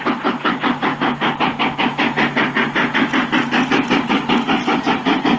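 Steam locomotive running at speed, its exhaust chuffing in a fast, even rhythm of about seven beats a second.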